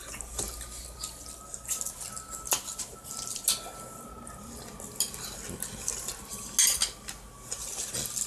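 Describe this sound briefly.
Eating utensils clicking and clinking against a bowl and plate.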